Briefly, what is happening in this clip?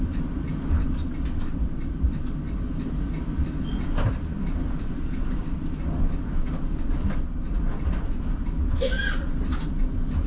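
Siemens Combino tram running along street track, a steady low rumble with scattered clicks and rattles.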